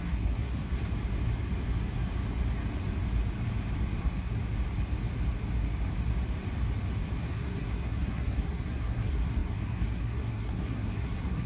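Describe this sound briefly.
Boeing 717-200 cabin noise on final approach: a steady rumble of airflow and engines.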